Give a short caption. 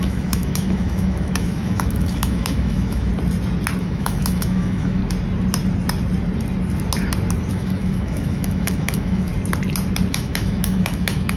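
Paintbrush dabbing and scraping thick baking-soda paint onto a glass bottle, a run of irregular scratchy clicks over a steady low hum.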